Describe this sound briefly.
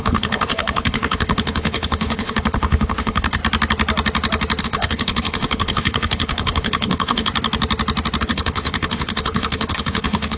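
Honda XRE 300's single-cylinder engine idling steadily, its exhaust note pulsing evenly. A bent washer is wedged into the muffler outlet to make the exhaust louder and harsher.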